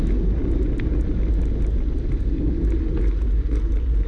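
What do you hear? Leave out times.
Mountain bike rolling down a dirt trail: a steady low rumble of wind on the microphone and tyres on dirt, with scattered light clicks and rattles from the bike.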